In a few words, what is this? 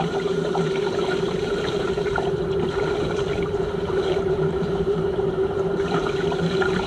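running water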